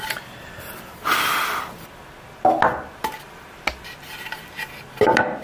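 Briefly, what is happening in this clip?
Scattered knocks and taps of a wooden birch chest, its lid and small tools being handled on a wooden workbench.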